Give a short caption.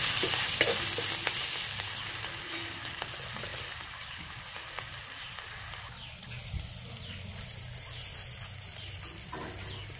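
Sliced vegetables sizzling as they fry in hot oil in an aluminium karahi, stirred with a metal ladle that clicks against the pan a few times.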